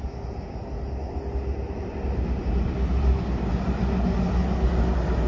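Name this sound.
train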